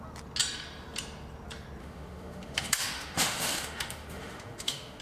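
Metal clicks and rattling of a shopping-trolley coin lock and its chain being worked by hand, with the wire trolley frames clattering: a string of sharp clicks, then a longer rattle about three seconds in.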